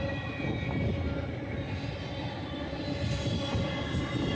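Double-stack intermodal well cars of a passing freight train rolling by: a steady rumble of steel wheels on rail, with a faint high steady squeal over it.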